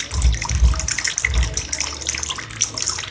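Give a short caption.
Water trickling and splashing steadily from bamboo spouts into a pebble-filled bamboo basin of a small tabletop fountain.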